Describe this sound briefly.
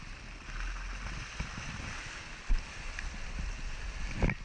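Volkswagen Amarok pickup driving off-road through tall dry grass and brush. A low engine rumble runs under grass and brush swishing and scraping along the body, with a few sharp knocks from the truck jolting over rough ground.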